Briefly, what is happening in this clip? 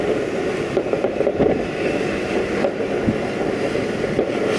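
Wind buffeting the microphone in a steady low rumble, broken throughout by many short, irregular thumps and pops.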